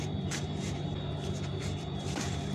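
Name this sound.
flatbread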